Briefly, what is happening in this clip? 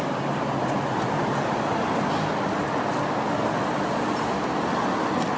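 Motor vehicle engine running steadily amid city traffic noise.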